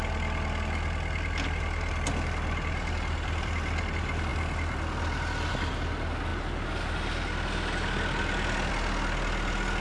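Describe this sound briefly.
Massey Ferguson 86 combine harvester's engine running steadily, with a constant low hum.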